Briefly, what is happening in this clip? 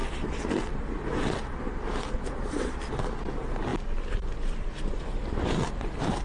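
Close-miked biting and chewing of soft, powdery ice: a dense run of crisp crunches, mixed with gloved fingers scraping and crumbling the ice in a plastic tub.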